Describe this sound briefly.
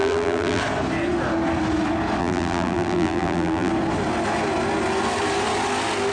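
Several pro race trucks' engines running at racing speed on a dirt oval, the engine pitch rising and falling as they power through the corners and down the straights.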